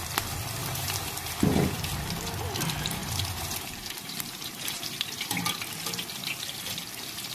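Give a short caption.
Vegetable pakoras deep-frying in hot oil in a karahi: steady sizzling and fine crackling from the bubbling oil.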